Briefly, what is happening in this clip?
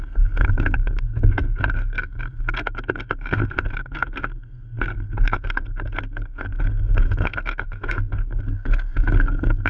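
Mountain bike riding fast down a dirt trail, recorded from a homemade helmet-mounted GoPro rotor: dense rattling and knocks from the bike over low wind rumble on the microphone, with a steady whine from the spinning rotor.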